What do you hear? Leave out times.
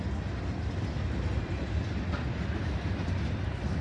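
Freight train rolling past at close range.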